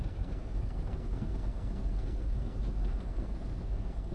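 Water jets of an automatic car wash spraying against the car's body, heard from inside the cabin: a loud, steady rushing noise, heavy at the low end.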